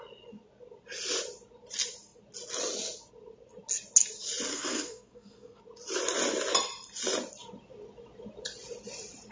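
Two people slurping instant noodles off forks, a string of short noisy slurps roughly once a second. A fork clinks against a ceramic bowl now and then.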